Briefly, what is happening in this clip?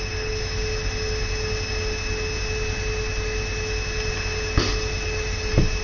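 Steady electrical whine from the recording setup: one constant mid-pitched tone with fainter, higher steady whines above it, over a low background hiss and rumble.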